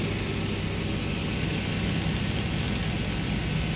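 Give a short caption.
Steady drone of a helicopter in flight, heard from inside the cabin: engine and rotor running evenly at cruise, with a constant low hum under a rushing noise.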